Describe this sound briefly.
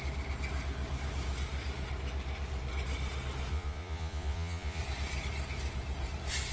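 Diesel freight locomotive rolling slowly past with its engine running, the low drone growing stronger as the locomotive comes alongside.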